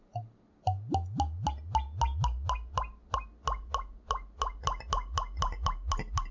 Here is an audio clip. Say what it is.
Glug Glug
Pouring a liqueur into a shot glass.
Recorded on a Blue Yeti Microphone through Audacity at 16bit 44000Hz.
Background noise filtered out.
boing, glug, jar, liquid, pour, pouring, water, whiskey